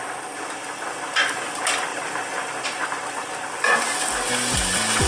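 Hot oil and onions sizzling in a frying pan, with a couple of light utensil clicks. About four seconds in there is a sharp knock as raw ground beef is tipped off a plate into the pan.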